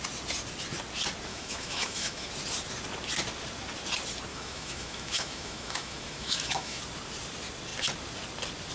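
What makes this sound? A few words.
playing cards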